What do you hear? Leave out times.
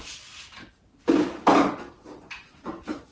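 Household objects being handled and moved about: a string of short knocks, clatters and rustles.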